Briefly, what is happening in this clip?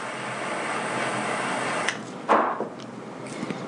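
A small handheld butane torch burning with a steady hiss while it heats an arrow insert for hot-melt glue.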